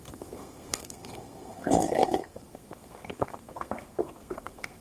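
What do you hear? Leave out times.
Close-miked biting and chewing of sesame-coated kkulppang (glazed fried bread balls): a steady run of small crunches and sticky chewing.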